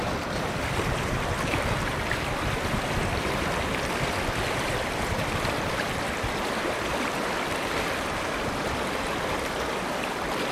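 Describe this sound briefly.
Rushing river water running over gravel bars, a steady wash of noise.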